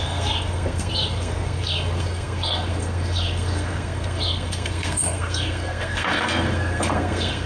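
A small bird chirping, short high chirps repeated at an even pace of a little over one a second, over a steady low hum. About six seconds in there is a brief louder rustle.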